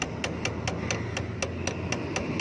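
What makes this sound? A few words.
hammer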